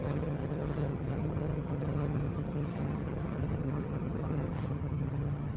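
Vaporetto waterbus's diesel engine running under way with a steady low rumble, a thin steady hum on top that stops about four and a half seconds in.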